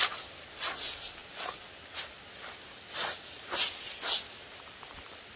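Dry leaf litter and pine needles crunching and rustling in about seven short bursts, as of steps or movement close to the microphone.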